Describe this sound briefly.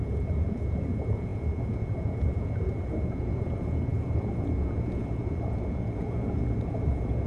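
Underwater ambience picked up by a fixed reef camera: a steady low rumble of moving seawater.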